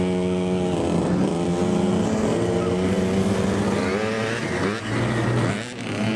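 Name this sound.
dirt bike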